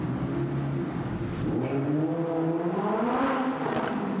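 Lamborghini Huracán's V10 engine revving as the car accelerates through a tunnel, echoing off the walls. The engine note climbs from about halfway in to a loud peak near the end, then drops away as the car passes.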